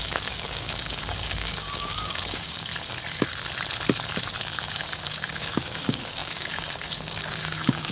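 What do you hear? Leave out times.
Slices of smoked beef tapa frying in hot oil in a large steel wok, a dense steady sizzle with scattered pops.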